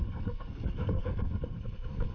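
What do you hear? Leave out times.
Mountain bike rolling downhill over a rough, stony dirt track, heard from a camera on the handlebars: wind noise on the microphone with frequent, irregular knocks and rattles as the bike jolts over the bumps.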